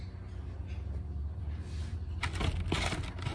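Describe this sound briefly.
Soft rustling and handling of a plush toy's fluffy fur as it is pulled off.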